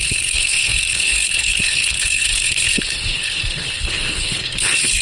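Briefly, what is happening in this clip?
Mountain bike's rear freehub ticking as a fast steady buzz while the bike coasts, over tyre rumble and knocks from rough dirt ground.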